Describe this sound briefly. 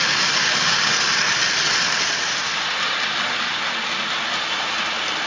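A 1961 Lionel Alco toy diesel locomotive running around its track with its cars in tow, making a steady mechanical running noise that swells and eases as the train circles the loop.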